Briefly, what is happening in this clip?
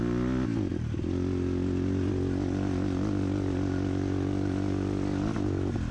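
Motorcycle engine running under way. Its pitch dips briefly and climbs back about half a dozen times as the revs change.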